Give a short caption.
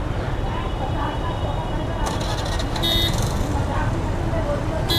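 City street traffic at a junction: motorbike and scooter engines running.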